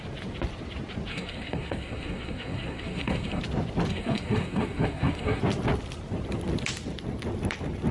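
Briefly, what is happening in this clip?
A campfire being fanned with a foam kneeling pad.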